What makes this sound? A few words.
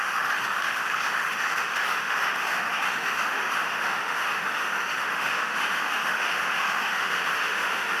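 audience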